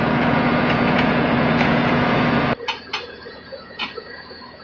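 Sany SR235 rotary drilling rig running loud with a steady hum, then cutting off abruptly about two and a half seconds in. A few sharp clicks follow.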